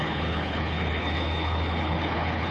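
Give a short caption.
Airbus A330 airliner's jet engines running with a steady high-pitched whine over a dense rush.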